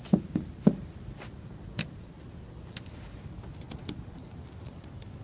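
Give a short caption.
A few sharp knocks and clicks.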